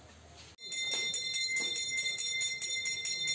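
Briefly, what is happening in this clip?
Low steady background noise.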